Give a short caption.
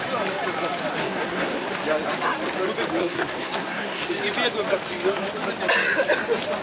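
Footsteps of a large crowd of runners on a wet asphalt road, with indistinct voices of runners and spectators.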